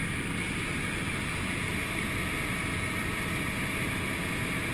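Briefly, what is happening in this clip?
Helicopter in flight, heard from inside the cockpit.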